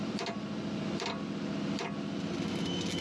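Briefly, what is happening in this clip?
An engine runs steadily, with a high steady whine over it in two stretches while the broken bracket under the vehicle is being cut.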